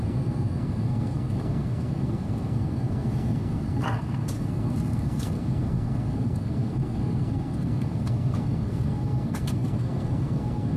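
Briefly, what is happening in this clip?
Steady cabin noise of an Airbus A350-900 in flight: a low rumble from its Rolls-Royce Trent XWB engines and the airflow.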